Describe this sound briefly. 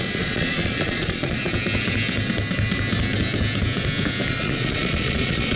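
Percussive chopping massage.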